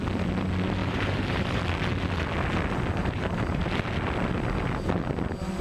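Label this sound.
drone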